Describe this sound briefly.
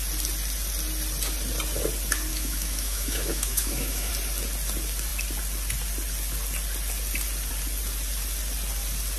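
Steady sizzling hiss of meat grilling on an electric grill-and-hotpot pan, with the broth in its centre pot simmering, and a few light clicks of chopsticks on the plate.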